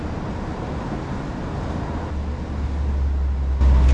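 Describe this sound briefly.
Street traffic noise: a steady wash of passing cars.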